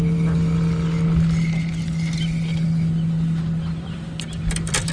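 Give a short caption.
Bow-mounted electric trolling motor running with a steady low hum.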